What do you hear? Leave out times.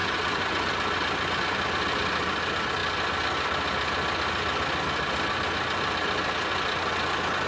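Mahindra 8560 tractor's diesel engine running steadily while the loader hydraulics curl back against a chained-down load.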